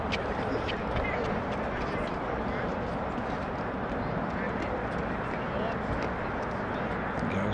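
Steady outdoor background noise with faint distant voices and a few light clicks in the first second.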